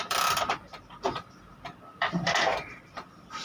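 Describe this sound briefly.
Freshly oiled old key-wound pendulum wall clock.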